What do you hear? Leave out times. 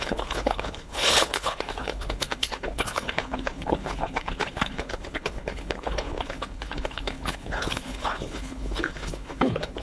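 Close-miked biting, crunching and chewing of frozen ice cream bars on sticks, with their hard coating cracking and crackling as it is bitten.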